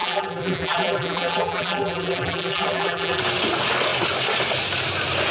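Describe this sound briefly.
Diesel engines of heavy earthmoving machines running steadily.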